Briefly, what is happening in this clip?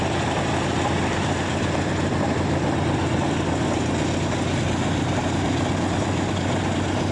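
Douglas A-26 Invader's Pratt & Whitney R-2800 radial engine idling steadily just after start-up, one engine running while the other stays stopped.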